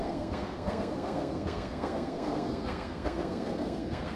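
A train crossing the elevated tracks directly overhead, heard from the shop beneath: a loud, steady rumble of wheels on rail with clacks over the rail joints now and then.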